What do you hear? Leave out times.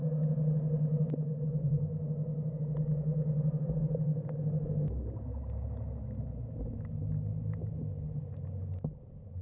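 Muffled underwater sound from a submerged action camera.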